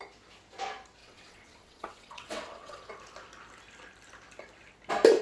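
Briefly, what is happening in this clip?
Dal being served: a metal ladle clinking and scraping against the pot and a white dinnerware bowl, with plates and bowls knocking as they are moved, in irregular clinks.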